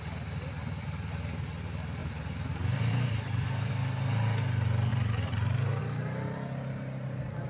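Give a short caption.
Honda CB500F parallel-twin engine idling.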